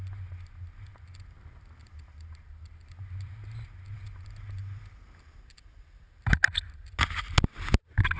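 Skiing through deep powder snow, the skis hissing over a low wind rumble on the action camera's microphone. Near the end a cluster of loud, rough bursts of buffeting and knocks, then it goes almost quiet as the camera comes to rest.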